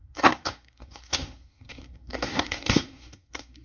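Packaging rustling and crinkling in a few loud bursts as a cardboard box is handled among bubble wrap, with a dull knock about three seconds in.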